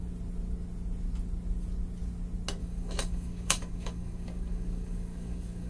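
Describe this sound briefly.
A steady low mechanical hum, with a few sharp clicks and taps at intervals from small parts and tools being handled on a workbench.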